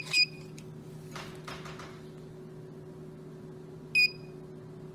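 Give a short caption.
Contactless card reader on a vending machine beeping as a card is tapped.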